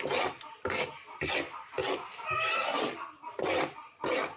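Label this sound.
spatula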